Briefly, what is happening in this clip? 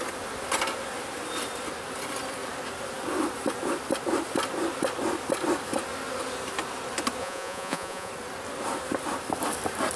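Honeybees buzzing around an open hive box and nuc, a steady hum with single bees droning past close by every so often, and scattered faint clicks.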